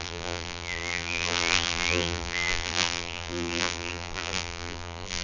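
Wild boar rustling through the dry leaves and branches of a nest, with small birds chirping a few quick rising notes a second or two in.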